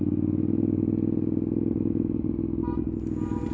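Motorcycle engine running at a steady pitch, heard from the bike's camera.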